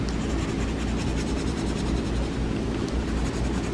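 Coloured pencil scratching on drawing paper in quick, short, repeated strokes, over a low steady hum.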